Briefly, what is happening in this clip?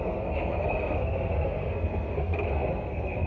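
Steady machinery drone with a constant high-pitched whine, from ground and loading equipment heard from inside a Boeing 787-9's lower cargo hold during cargo loading.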